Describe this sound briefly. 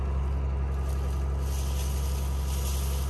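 A steady low drone, like an engine or motor running, holds at an even level throughout. Light rustling of cherry leaves and branches being handled comes and goes over it.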